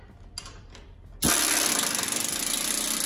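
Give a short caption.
Air impact wrench hammering on the control-arm mounting nuts of a truck frame.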